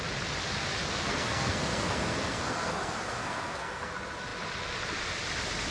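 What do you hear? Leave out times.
Small sea waves breaking and washing up over a pebble beach.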